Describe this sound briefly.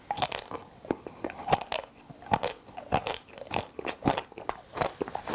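Close-miked biting and chewing of a milk caramel ice cream bar: many sharp crunches as the coating breaks, with wet chewing between them.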